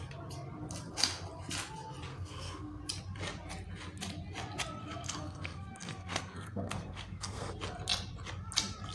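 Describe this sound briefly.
Close-up eating sounds: wet chewing, lip smacks and the squish of curried chicken skin and rice eaten by hand, a dense run of small clicks.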